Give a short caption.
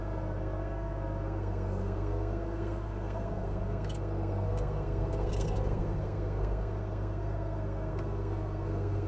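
Kubota KX040-4 mini excavator's diesel engine running steadily under hydraulic load while it digs a ditch.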